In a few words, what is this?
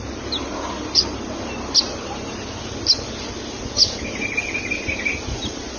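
rooster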